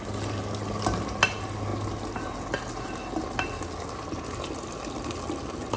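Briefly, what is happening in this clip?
Ostrich meat and vegetables frying in olive oil in a pan as the marinated meat is tipped in.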